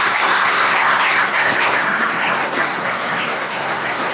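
Audience applauding, a dense clapping that is loudest at the start and eases off a little.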